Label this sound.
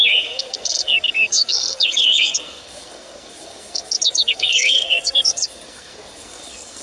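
bird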